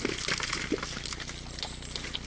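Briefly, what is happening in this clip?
Red deer hinds and calves moving and wallowing in a forest mud wallow.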